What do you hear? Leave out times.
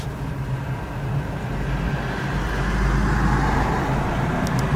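Street traffic.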